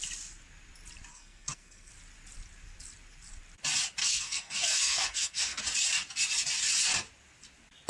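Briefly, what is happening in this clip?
A metal ladle stirring and scraping in a cooking pot.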